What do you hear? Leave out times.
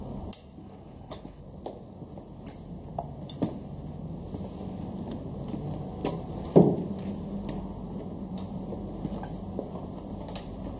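Scattered clicks, taps and squeaks of work shoes and a flat mop on a glossy tile floor.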